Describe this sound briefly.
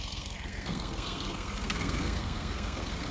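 Massey Ferguson 240 tractor's three-cylinder diesel engine running under load as it hauls a laden trolley through soft sand.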